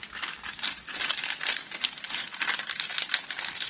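Small plastic bag of nuts and bolts crinkling as it is handled in the hands, a continuous run of quick crackles.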